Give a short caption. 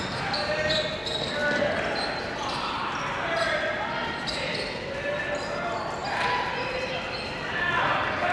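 Basketball dribbled on a hardwood gym floor during game play, amid a murmur of crowd and player voices with shouts, all echoing in a large gym.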